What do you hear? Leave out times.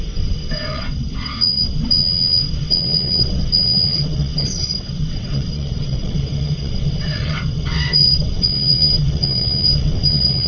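Fanuc RoboDrill CNC mill cutting under flood coolant: a steady spindle hum with coolant spraying.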